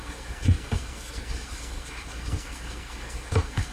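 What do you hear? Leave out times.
Computer mouse clicking.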